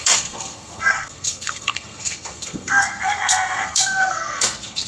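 Hands squeezing and kneading grated coconut in a bowl of water to press out the coconut milk: wet squelching and splashing with sharp drips. A rooster crows once in the background about three seconds in.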